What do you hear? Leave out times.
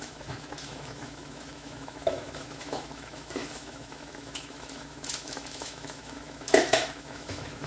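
Water boiling in a stainless steel saucepan around a block of instant noodles: a steady bubbling with scattered small pops and clicks.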